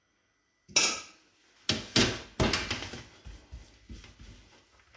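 Knocks and clatter on stainless-steel catering trays while rice balls are being shaped: a sharp first knock about half a second in, a few more strong ones over the next two seconds, then lighter, quicker clicks tapering off.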